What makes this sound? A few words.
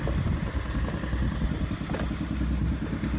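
engine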